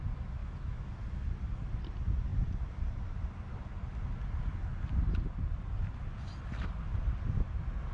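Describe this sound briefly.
Outdoor ambience: wind rumbling on the microphone in uneven gusts, over a faint wash of distant road traffic.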